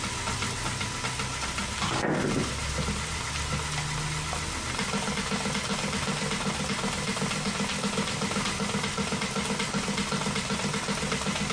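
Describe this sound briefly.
Electric motor spinning the water-filled vortex rotor of a homemade Schauberger tornado generator: a steady motor hum and faint whine over churning water.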